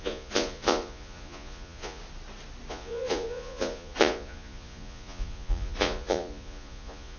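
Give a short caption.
Double-edge safety razor with a Laser Ultra blade scraping through lathered stubble in short, irregular strokes, with small clicks and knocks between them.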